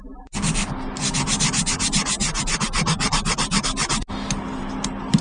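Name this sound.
sanding stick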